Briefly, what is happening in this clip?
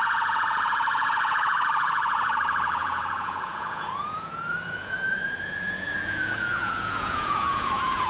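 Fire engine sirens on emergency response. They go in a very rapid warble, change to one slow wail rising and falling.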